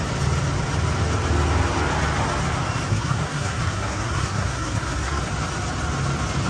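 A steady low engine rumble runs without a break, with a faint thin whine above it.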